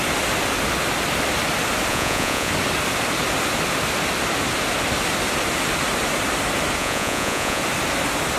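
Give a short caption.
Snake River falls: water cascading over low falls and rocks, a steady rushing sound that does not change.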